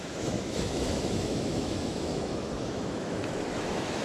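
Ocean surf breaking and washing up the beach, with wind buffeting the microphone; the rush swells a little under half a second in and then holds steady.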